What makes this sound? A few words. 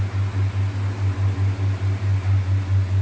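machine hum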